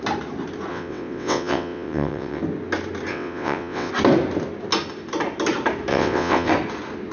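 Scattered metallic clicks and knocks of a wrench and flare nuts as copper refrigerant pipes are fitted and tightened onto an air conditioner indoor unit, with rustling of pipe insulation brushing close to the microphone. A steady low hum runs underneath, and the loudest knock comes about four seconds in.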